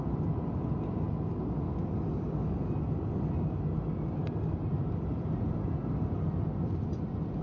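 Steady low rumble of an Airbus A350's cabin in descent on approach, the mix of airflow and engine noise heard from inside the cabin.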